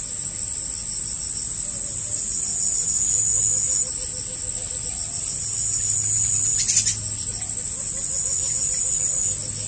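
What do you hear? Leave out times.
Insects chirring in a steady, high-pitched drone.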